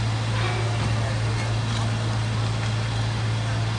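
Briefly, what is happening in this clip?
Steady low engine drone that holds an even pitch throughout, with a few faint brief sounds over it.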